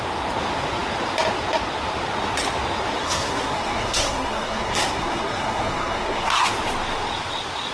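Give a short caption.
Machete chopping green bamboo.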